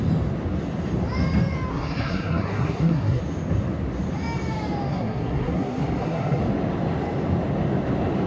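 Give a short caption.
New York City subway train running through a tunnel, heard from inside the car: a loud, steady low rumble of wheels on rails.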